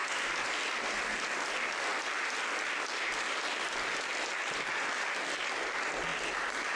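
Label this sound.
applause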